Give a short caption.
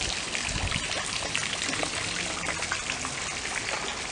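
Water from a stone fountain's jets splashing into its basin: a steady splashing hiss with many small drips.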